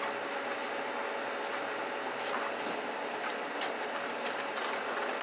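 Steady mechanical background hum with a faint constant tone, with rustling and small knocks as a hoodie brushes against the phone and the phone is handled, starting about half a second in.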